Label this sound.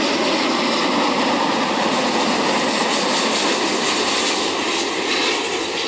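jet airliner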